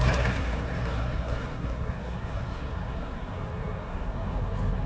Station Building, Cathedral Street, Baltimore, MD - Light Rail and Traffic
A recording of Baltimore's Light Rail public transit as well as local traffic driving over the Light Rail tracks. Sounds from the nearby demolition preparation at the Dolphin Building can be heard as well. This was recorded using a Zoom H4n recorder.